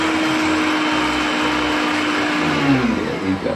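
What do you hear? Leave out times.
Handheld electric mixer running steadily in a bowl of dough, a motor whine over a noisy hum.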